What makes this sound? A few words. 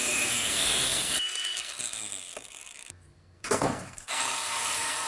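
angle grinder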